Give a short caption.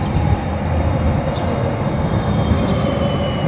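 Low-floor Siemens Combino tram passing at close range: a steady low rumble of steel wheels on the street rails.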